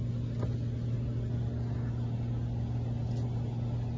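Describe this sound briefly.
Steady low hum over a faint, even rumble, with a few faint ticks.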